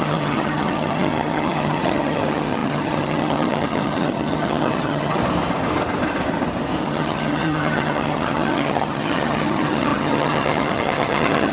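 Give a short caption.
Double-stack container freight train rolling past, the steady wheel-on-rail noise of its well cars, with a few brief dips in loudness along the way.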